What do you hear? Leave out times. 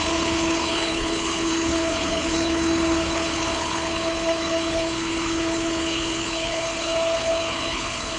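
Yeedi K760x robot vacuum running on a hard laminate floor: a steady motor whir with a constant whine that drops out briefly a few times.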